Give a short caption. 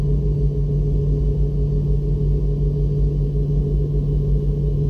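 Rolls-Royce Tay 620 turbofans of a Fokker 70 running steadily at low taxi power, heard inside the cabin: a steady loud drone with a low hum and a higher steady tone over it.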